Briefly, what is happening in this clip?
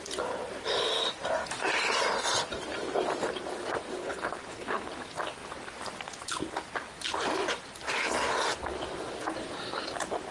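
A person eating by hand: chewing and biting through fried chicken, rice and a lettuce leaf, with many short wet clicks and a few longer crunchy bursts.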